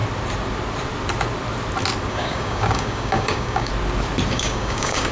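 Scattered light clicks and ticks of a small screwdriver working a screw in a laptop's plastic underside, with busier, louder plastic knocks near the end as the laptop is lifted and tilted.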